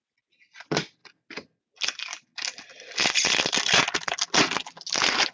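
Trading cards and pack wrapping being handled: a run of sharp snaps and papery rustles, sparse at first and coming thick and fast in the second half.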